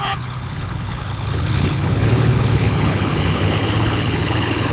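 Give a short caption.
Heavy farm machine's engine running steadily as it works through brush.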